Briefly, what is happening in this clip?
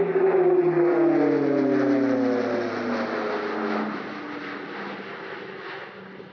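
Airbus A400M Atlas's four TP400 turboprops and eight-bladed propellers passing low overhead at speed.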